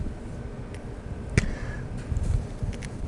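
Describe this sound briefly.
A few faint, scattered clicks and taps over steady background hiss.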